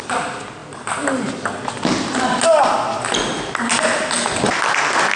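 Table tennis balls clicking irregularly off tables and bats, with the hall's reverberation and voices in the background.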